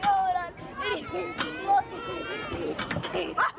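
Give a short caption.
Several children's excited voices overlapping, with high rising and falling squeals and laughter, as children play on a playground swing.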